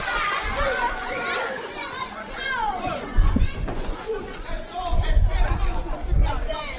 Taranto, città vecchia, costruzione park Urka di LABuat - Taranto voci dal ParkUrka LABuat